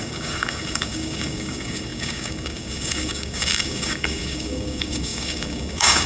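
Small Coach wallet being handled: soft rustles and light taps of its material, then near the end a single sharp click as the flap is pressed shut on its snap button.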